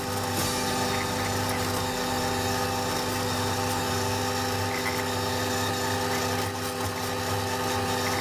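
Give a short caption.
Valtra A93 tractor's diesel engine running steadily under load, driving an Agrimaster flail mower through its PTO shaft as it cuts grass, a steady mechanical drone with a constant whine.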